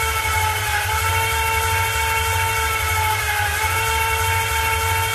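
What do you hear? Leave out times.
A motor running a steady whine as the 6.0 Powerstroke's high-pressure oil system is primed, with a low hum underneath.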